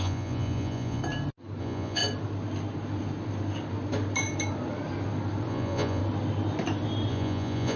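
Steel spoon clinking and scraping against a glass bowl as cream filling is scraped off biscuits: scattered light taps with a short glassy ring, the loudest about two and four and a half seconds in, over a steady low hum.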